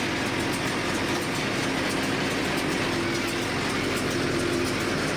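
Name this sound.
tractor baler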